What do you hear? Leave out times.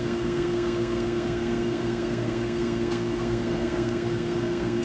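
Steady low electrical hum with a faint hiss: room background noise, with a couple of faint clicks.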